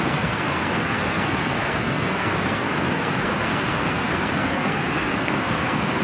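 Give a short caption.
Mountain waterfall cascading over rocks close by: a steady, even rush of white water.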